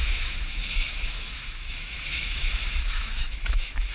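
Skis sliding and scraping over packed snow at speed, a steady hiss, with heavy wind buffeting on the action camera's microphone.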